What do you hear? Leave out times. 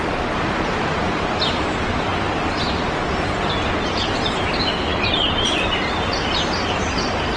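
Blackcap giving bursts of short, high chirps and ticks in three bouts, over a steady rushing background noise.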